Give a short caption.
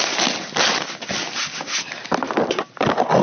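Clear plastic Lego parts bag crinkling and rustling as it is handled close to the microphone.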